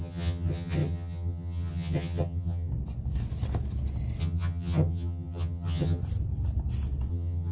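Irregular soft clicks and rustles of a gloved hand arranging chocolate-dipped strawberries in a box, over a steady low hum.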